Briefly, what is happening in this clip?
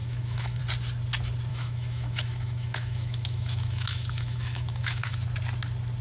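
Retail blister pack being torn open by hand.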